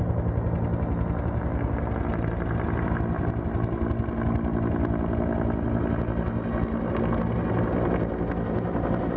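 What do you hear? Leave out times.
Firefighting helicopter flying low overhead with its rotor beating in a rapid, steady chop. It runs loud and unbroken throughout.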